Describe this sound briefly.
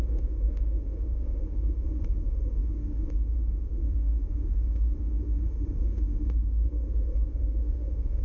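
Steady low wind rumble on a GoPro Hero4 Session's microphone while cycling, mixed with tyre and trail noise and a few faint ticks.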